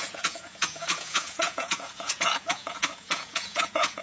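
A quick, even run of sharp clicks or claps, about four a second.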